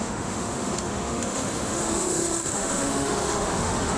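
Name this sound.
traffic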